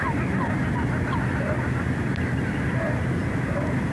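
Open-air ambience of a steady low rumble, with a distant bird giving a quick run of short falling calls in the first second and a half and a few fainter notes later. A single sharp click sounds a little past the middle.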